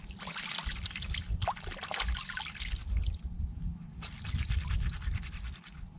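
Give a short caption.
Hands being washed with water: water pouring and dripping, with several bursts of wet rubbing and scrubbing.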